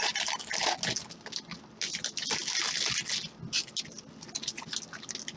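A stack of glossy Panini Prizm Draft Picks football cards being flipped through by hand: a run of dry, scratchy rustles and clicks as cards slide against one another, with a longer scrape of card on card about two seconds in.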